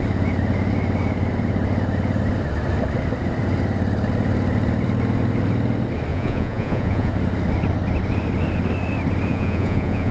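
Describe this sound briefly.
Motorcycle engine running under way, heard from the rider's own bike over steady wind rush on the microphone.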